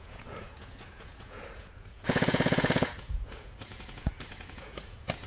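Airsoft rifle firing one loud, rapid full-auto burst of just under a second, followed by a couple of single sharp cracks.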